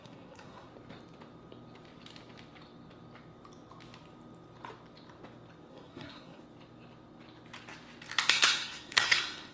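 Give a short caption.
Close-miked eating sounds.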